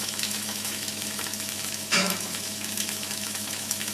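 Diced potatoes sizzling and crackling in butter in a small frying pan over a gas flame, with a steady low hum underneath. A short knock sounds about two seconds in.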